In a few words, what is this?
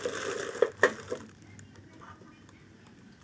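cat eating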